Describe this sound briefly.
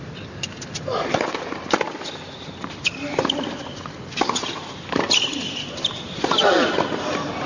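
Tennis ball bounces and racket strikes on a hard court, heard as sparse sharp knocks over a hushed stadium crowd.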